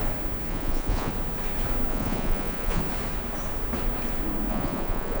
Soundscapes > Indoors
AMBPubl People viewing sculptures at an art gallery with creaking boards, Ronneby, Sweden
Recorded 14:56 04/05/25 Inside the Ronneby culture center, there’s a touring Swedish sculptors' installation which is placed in the largest hall. People take informational papers and walk around and converse while observing the works. There’s plenty of creaking from the wooden floorboards and reverb in the hall. Zoom H5 recorder, track length cut otherwise unedited.
Art, Boards, Creaking, Culture, Echo, Field-Recording, Floor, Gallery, Hall, Murmur, Papers, People, Reverb, Ronneby, Sweden, Swedish, Talking, Walking, Wooden